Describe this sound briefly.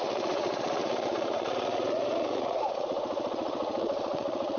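KTM 500 dual-sport motorcycle's single-cylinder four-stroke engine running with a rapid, even firing beat as the bike pulls away and rides off.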